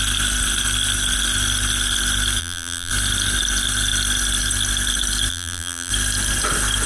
Sound effects > Natural elements and explosions
Fizzy Drink Bubbling – Rough Ambient Snippet
This ambient snippet features the bubbling sound of a fizzy drink, recorded on an older mobile phone. The lo-fi quality gives it a raw, organic texture, suitable for layering or adding subtle background ambiance to your projects.
sound-design, soda, ambient